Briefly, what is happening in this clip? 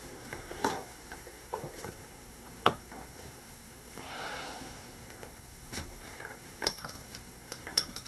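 Scattered sharp clicks and taps of a metal snap-on watch case back being pressed and worked by hand against a Timex quartz watch case.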